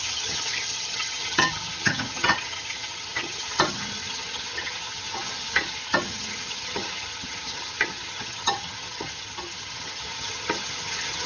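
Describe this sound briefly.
Chopped garlic and onion sizzling in hot oil in a nonstick frying pan as they are sautéed.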